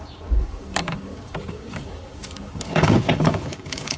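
Hand-tool handling of a corded drill's plastic housing and small parts: a few light ticks, then a quick flurry of sharp clicks and knocks about three seconds in.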